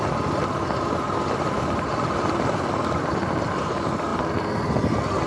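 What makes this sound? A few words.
electric dirt bike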